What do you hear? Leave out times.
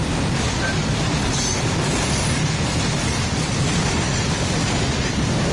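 Freight train's grain hopper wagons rolling past at speed: a steady, loud rumble and rush of steel wheels on rail, with a brief faint high-pitched streak or two.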